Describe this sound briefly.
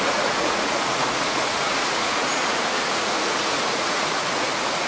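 Waterfall.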